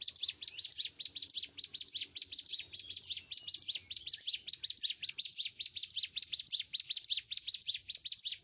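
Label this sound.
bird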